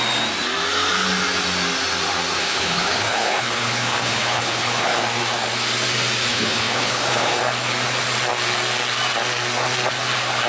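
BORT electric pressure washer running with a rotary swirl nozzle: a steady motor hum under the hiss of the water jet. The motor note changes about three seconds in, and spattering from the jet hitting a surface comes through in the second half.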